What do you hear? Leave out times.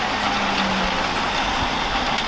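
Eurocopter EC135 P2 helicopter on the ground with its twin turbine engines running and the main rotor turning slowly: a steady turbine hiss and whine, with a faint lower tone that slowly falls in pitch.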